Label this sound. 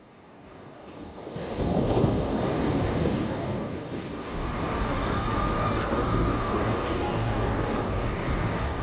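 surf and wind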